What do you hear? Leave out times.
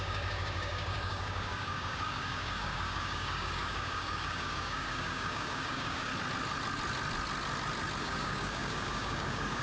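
Ford 7.3 Powerstroke turbo-diesel V8 idling steadily with its diesel clatter, running on freshly replaced injectors. A steady whine sits above the engine note.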